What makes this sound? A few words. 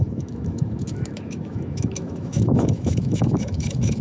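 spring compressor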